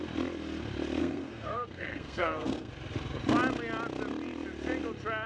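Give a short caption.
The single-cylinder four-stroke engine of a 2023 Husqvarna FX350 dirt bike running under way, its revs rising and falling repeatedly as it is ridden along a trail.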